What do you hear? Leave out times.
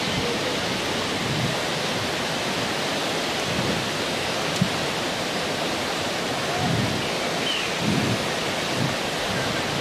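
Steady, faint rush of whitewater rapids on a canoe slalom course.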